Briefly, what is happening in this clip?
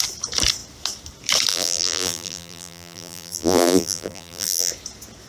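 Rummaging through a fabric backpack of fishing tackle.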